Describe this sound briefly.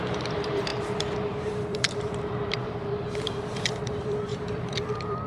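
Camping gear being handled and packed away: scattered light clicks, knocks and rustles, over a faint steady hum.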